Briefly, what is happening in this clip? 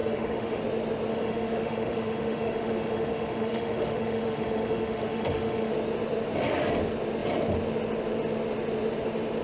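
Steel angle and marking-out tools handled on a steel workbench: a few short, sharp metal clinks and taps.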